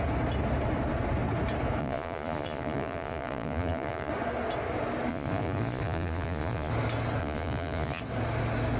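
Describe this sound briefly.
Steady mechanical hum of a standing WAP-7 electric locomotive.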